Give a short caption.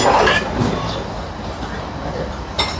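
A handful of separate light clinks and taps of chopsticks and spoons against ceramic noodle bowls.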